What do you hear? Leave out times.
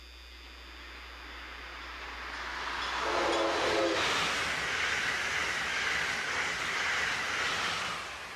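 Amtrak Acela Express high-speed electric trainset approaching and passing at speed.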